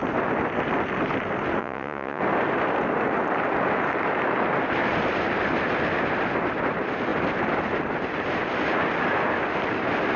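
Mountain bike riding fast over a gravel road: a steady rush of wind on the camera microphone mixed with tyre noise on gravel and many small rattles.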